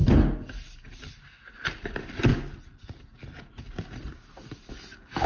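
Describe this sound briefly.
Cardboard presentation box being handled and set down on a marble tabletop: a few knocks and thuds.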